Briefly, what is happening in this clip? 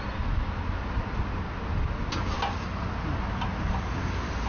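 Motorcycle on the move heard from the bike: a steady rumble of engine and wind.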